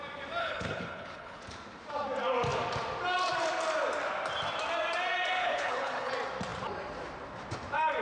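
A football being kicked and struck on an indoor artificial-turf pitch, giving several sharp knocks that echo round the hall. Players shout loudly over it for most of the second half.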